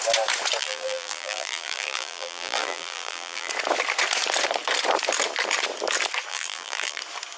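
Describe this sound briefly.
Handling noise from an Axon Body 2 body camera worn on an officer: irregular clicks, knocks and rustling as the camera is jostled against the uniform while the officer gets out of the patrol car and moves on foot.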